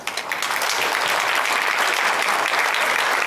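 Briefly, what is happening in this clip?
Audience applauding.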